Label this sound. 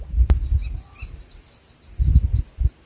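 wind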